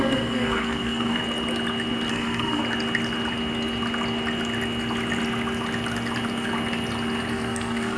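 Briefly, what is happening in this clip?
Water trickling and splashing down the steps of a small tabletop waterfall fountain, running steadily, with a faint steady hum underneath.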